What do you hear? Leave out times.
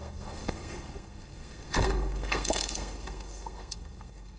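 Ratchet and socket loosening the filling plug on a Kubota M5700's front axle case.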